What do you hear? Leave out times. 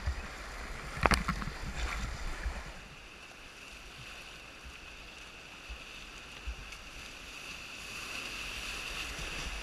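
Whitewater rapids rushing around a kayak.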